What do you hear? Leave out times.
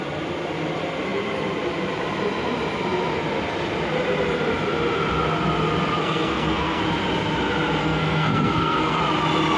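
Subte train pulling into an underground station, its rumble growing louder as it comes in. A whine from the train falls in pitch as it slows.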